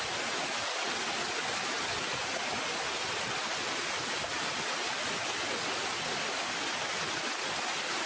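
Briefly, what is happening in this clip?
A shallow rocky stream flowing, a steady rush of water over stones.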